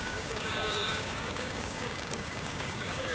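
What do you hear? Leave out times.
Players shouting short calls across the pitch.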